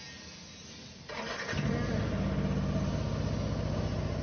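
Honda Click scooter's single-cylinder engine starting a little over a second in, then running at a steady idle.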